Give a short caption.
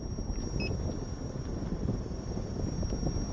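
Wind rushing over the camera microphone and a steady rolling rumble as a Gotway MCM4 electric unicycle rides over paving.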